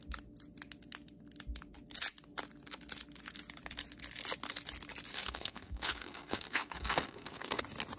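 Foil wrapper of a Pokémon trading-card booster pack crinkling and tearing as it is ripped open by hand and the cards are slid out, in dense irregular crackles.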